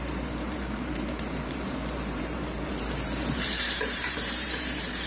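Butter sizzling and crackling as it melts in the hot non-stick pan of an electric hot pot grill, with a spoon stirring it. The sizzle swells louder a little over halfway through as another spoonful of butter goes into the pan.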